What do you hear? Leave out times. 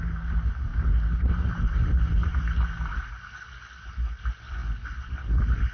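Outboard motor of a wooden river longboat running under way, a steady low drone mixed with the rumble and buffeting of wind on the microphone and rushing water.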